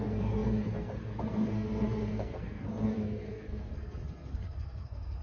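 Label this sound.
diesel train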